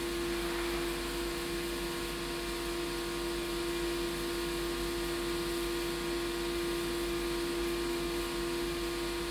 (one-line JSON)
{"title": "cologne, landsbergstreet, wood carving", "date": "2011-11-17 13:29:00", "description": "At a local timber dealer. The sound of wood carving and wood transportation in the workshop patio.\nsoundmap nrw - social ambiences and topographic field recordings", "latitude": "50.93", "longitude": "6.96", "altitude": "52", "timezone": "Europe/Berlin"}